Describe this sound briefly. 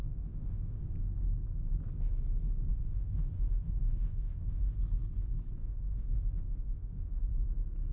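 Low, steady cabin rumble of a BMW 2 Series Active Tourer (F45) with a 1.5-litre petrol engine: engine and road noise heard from inside the car while driving.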